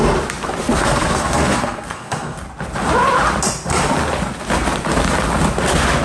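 Fabric carry bag for a Campingaz Party Grill rustling and bumping as it is handled and lifted with the grill packed inside.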